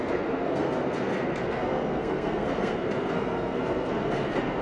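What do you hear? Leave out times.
An R160 New York City subway train pulls out of the station and gathers speed with a steady loud rumble.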